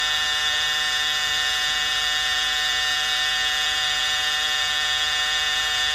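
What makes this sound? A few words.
hair clipper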